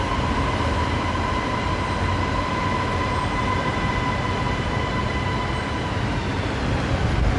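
Electric metro train running on the elevated line: a steady rumble with a whine that fades out about six seconds in. A low thump near the end.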